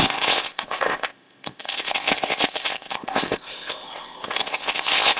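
A basketball trading-card pack's wrapper torn open with a sharp rip at the start, then crinkling of the wrapper and rustling of the cards as they are pulled out and handled, in short bursts with a brief pause.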